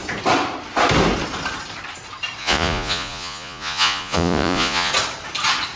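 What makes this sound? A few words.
sledgehammer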